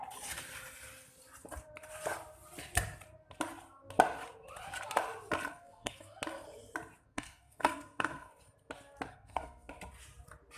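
Plastic bowls knocking and scraping, with the wet, soft sounds of half-frozen ice cream mixture being pushed out of one plastic bowl into another by hand. The clunks and scrapes come irregularly throughout.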